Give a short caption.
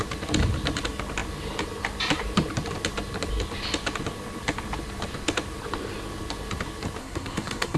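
Computer keyboard being typed on: quick, irregular key clicks over a steady faint hum.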